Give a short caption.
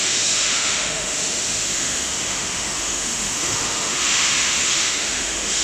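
Steady rushing hiss of industrial fans and blowers on a screen-printing line's tunnel drying ovens, swelling louder a few times.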